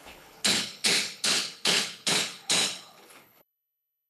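Six hammer blows in a quick, even row, about two and a half a second, each with a short ring, knocking a pry bar in behind baseboard trim to lever it off the wall. The sound cuts off suddenly near the end.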